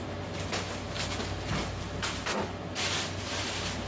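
Items being handled and taken out of a suitcase: rustling with several short knocks, the loudest about two and a half seconds in, over a steady low hum.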